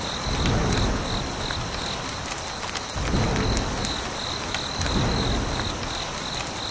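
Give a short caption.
Steady rain with several low rolls of thunder, under a steady pulsing insect chirp.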